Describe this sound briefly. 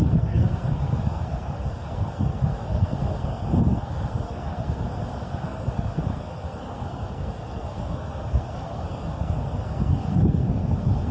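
Wind buffeting the microphone, an uneven low rumble that swells and fades.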